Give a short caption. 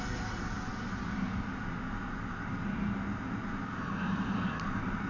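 Motorcycle riding at a steady cruising speed: engine running evenly with road and wind noise rushing past the bike-mounted microphone.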